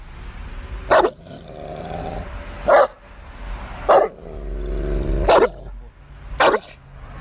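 A large bully-breed dog barking, six single loud barks about a second or more apart. The sound cuts off abruptly near the end.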